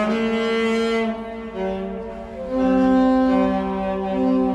Vor dem Tunnel kommen Altsax und Tenorsax zum Spiel